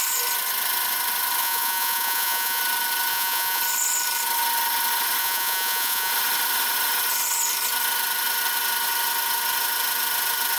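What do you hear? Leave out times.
A few light handling knocks.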